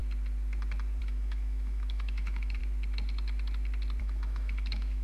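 Computer keyboard typing: quick, irregular runs of keystrokes as a short line of text is entered. A steady low electrical hum runs underneath.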